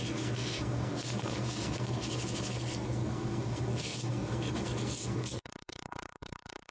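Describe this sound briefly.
Eraser rubbing over compressed charcoal on paper, a run of short scratchy strokes over a steady low hum.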